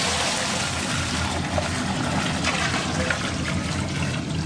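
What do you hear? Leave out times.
Water pouring in a steady stream into a large aluminium stockpot of dark broth liquid, splashing as it fills.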